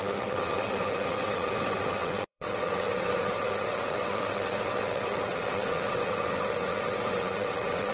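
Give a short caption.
Drum coffee roaster running: a steady motor and blower-fan hum that holds one pitch throughout.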